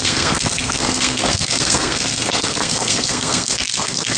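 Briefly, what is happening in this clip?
Steady rain falling on wet pavement, heard as a constant hiss with many separate, irregular drop hits.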